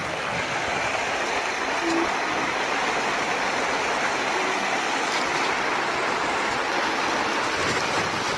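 Shallow river water running over rocks and stones, a steady rushing.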